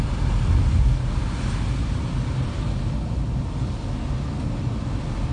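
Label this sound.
car interior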